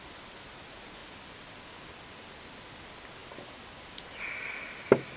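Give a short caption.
Steady hiss.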